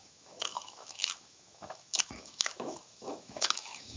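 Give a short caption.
A person eating noodles and boiled potatoes close to the microphone: chewing and drawing in noodles, with many sharp, irregular wet mouth clicks.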